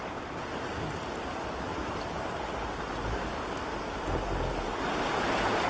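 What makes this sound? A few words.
ocean waves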